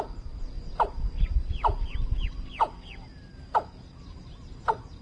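Watercock calling: a steady series of short, deep notes, each falling in pitch, about one a second. A few faint chirps from smaller birds sound in the background.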